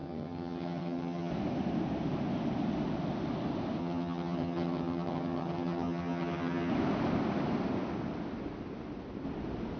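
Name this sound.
ocean waves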